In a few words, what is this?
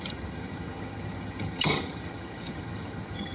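spoon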